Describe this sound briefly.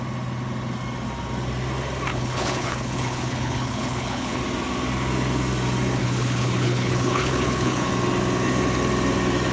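Ditch Witch stand-on mini skid steer's engine running steadily as it works soil with its bucket.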